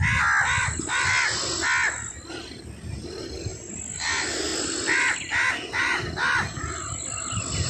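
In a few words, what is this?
bird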